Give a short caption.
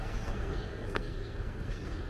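Steady low rumble of a Brighton Line subway train running on the tracks, with a couple of sharp clicks, while small birds chirp over it.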